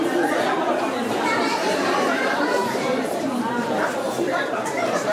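Many people talking at once in a large hall, a steady hubbub of overlapping voices with no one voice standing out.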